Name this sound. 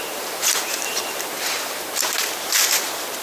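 songbird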